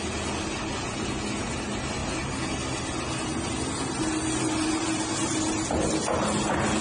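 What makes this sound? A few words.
power tool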